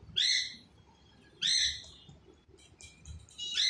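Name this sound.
parakeet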